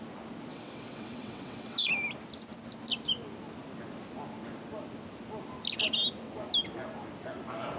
Soundscapes > Nature
young robin closeup
A young robin sings 6 times Close-up, mic is 2 meters from the bird Background are a kind of fan, a faraway chainsaw and pink flamengo at the end.
robin, field-recording, bird, close-up